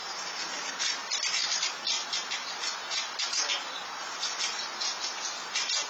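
A squirrel crunching food from a bowl: faint, irregular clicks in quick clusters of several a second.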